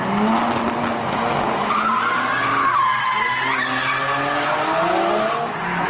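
Drift car sliding through a turn: its engine revs up and down over the screech and hiss of its spinning rear tyres, with the pitch swinging sharply around the middle.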